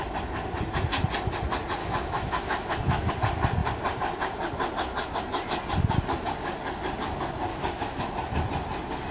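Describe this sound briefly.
ČSD class 423.0 steam locomotive 423.0145 working hard up a grade, still some way off.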